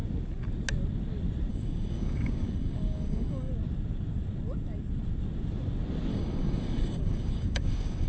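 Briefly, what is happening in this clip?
Steady wind rushing over the camera microphone in flight under a tandem paraglider.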